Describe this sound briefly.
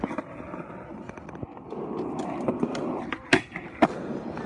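Skateboard rolling over street pavement.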